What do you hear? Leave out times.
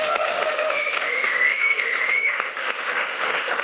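Audience applauding.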